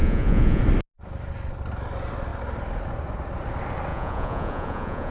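Motorcycle riding: the engine running under a steady rush of wind noise. It cuts out completely for a split second about half a second in, then carries on a little quieter.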